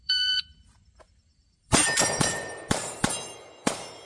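A shot timer beeps once, then a pistol fires six shots in a three, two, one rhythm: three quick shots, a pair, then a single. Steel targets ring after the hits.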